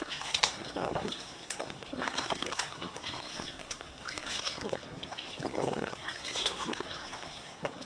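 Water lapping and dripping around a kayak in small, irregular splashes, roughly one a second.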